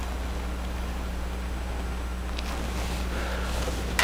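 Steady low electrical hum with a faint hiss underneath, and one faint tick near the middle.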